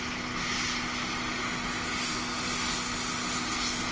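Hot air rework station blowing steadily at full airflow, with a steady hum under the hiss, as its nozzle heats a phone logic board to melt the solder holding an EMI shield.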